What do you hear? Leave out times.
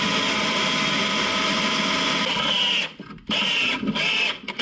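Power drill with a 1/8 inch bit drilling pilot holes into spot welds in a car's rocker panel, working through the thicker subframe metal behind. It runs in long steady stretches with pauses.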